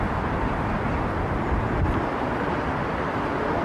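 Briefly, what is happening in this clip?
Steady noise of distant city traffic.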